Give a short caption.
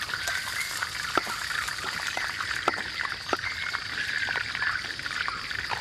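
Hot oil sizzling and crackling as a small crocodile deep-fries in a wok.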